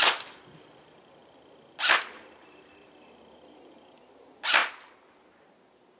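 Three single shots from a 420 FPS Lancer Tactical airsoft rifle at a shield built on a plastic trash-bin lid. Each shot is one short, sharp snap, and they come about two to two and a half seconds apart.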